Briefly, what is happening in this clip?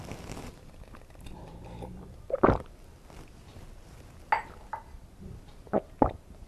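Close chewing and wet mouth noises of a person eating by hand.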